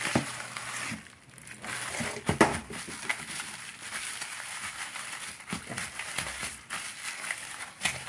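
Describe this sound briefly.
Bubble wrap and plastic packaging crinkling and rustling as hands unwrap a small package, with a few sharp clicks among the rustling.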